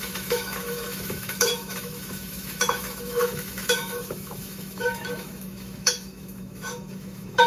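Food sizzling in a frying pan while a utensil stirs it, with irregular clinks and scrapes of the utensil against the pan.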